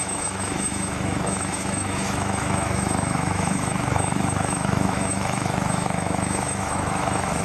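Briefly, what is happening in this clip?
AgustaWestland AW139 twin-turbine helicopter on the ground with its rotors turning.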